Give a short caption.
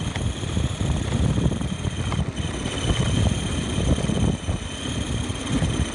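Onboard sound of an ARRMA Granite Voltage 1:10 RC monster truck driving over rough asphalt. Its brushed 20T electric motor gives a high whine that rises and falls with the throttle, over a heavy low rumble of tyres and chassis vibration.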